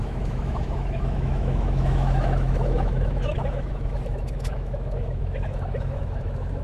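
A steady low droning hum under a faint murmur of people outdoors, swelling a little about two seconds in.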